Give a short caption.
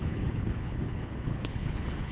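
Steady low rumble of wind buffeting a phone microphone while it moves along a street, with no distinct events.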